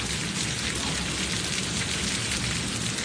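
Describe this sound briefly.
Heavy rain pouring steadily, a dense, even hiss of falling drops.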